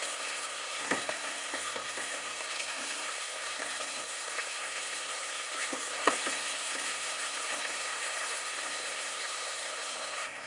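Chicken livers sizzling steadily in hot oil in a stainless steel pan. A few sharp clicks of a fork against the pan come as the pieces are turned, the clearest about six seconds in.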